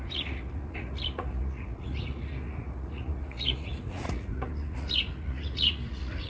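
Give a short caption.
Small birds chirping in short, irregular calls over a steady low rumble.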